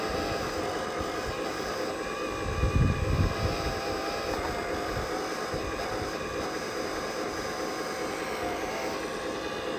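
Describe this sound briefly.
Electric-driven hydraulic pump of an Earth Digger 4200XL RC hydraulic excavator whining steadily as the machine digs and swings its boom, with a few low thumps along the way.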